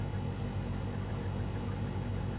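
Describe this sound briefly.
A steady low hum with a faint hiss underneath, the constant background noise of the room.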